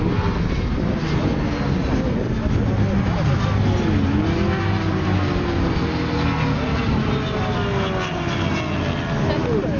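Sport motorcycle engines at high revs as the bikes lap a race circuit, their pitch rising and falling again and again with the throttle and gear changes.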